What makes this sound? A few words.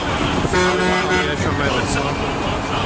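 bus horn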